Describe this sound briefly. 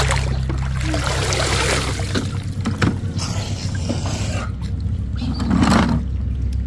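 Muffled pool water heard underwater.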